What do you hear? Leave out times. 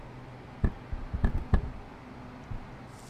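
Small battered fish frying in a pan of hot oil.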